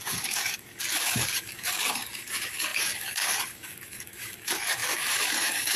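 Clear plastic packaging bag crinkling and rustling in repeated bursts as it is handled and pulled open by hand.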